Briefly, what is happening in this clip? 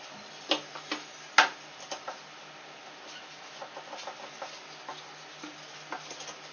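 Metal tubes of a toilet grab-bar frame clicking and knocking as leg tubes and connectors are pushed into its joints.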